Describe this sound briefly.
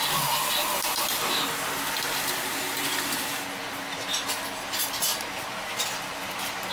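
Small kitchen knives tapping and clicking on steel plates as tomatoes and boiled sea snail meat are cut into small pieces.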